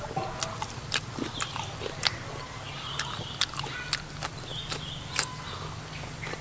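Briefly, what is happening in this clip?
A person chewing grilled pork rib and cucumber with the mouth close to the microphone.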